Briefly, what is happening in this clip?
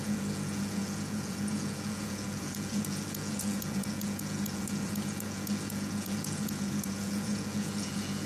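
Aquarium running: a steady low hum from its pump with water trickling and bubbling.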